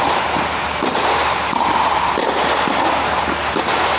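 Tennis balls being struck with rackets and bouncing on a clay court, a sharp pop every half second to a second, inside an inflatable tennis dome, over a steady background noise.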